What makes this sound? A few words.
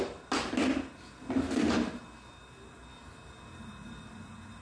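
plastic container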